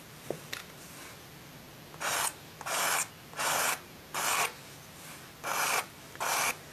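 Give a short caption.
Colored pencil scratching across toned paper in about ten short strokes, drawing fine strands of hair, with brief pauses between strokes.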